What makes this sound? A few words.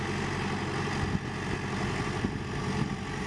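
diesel engine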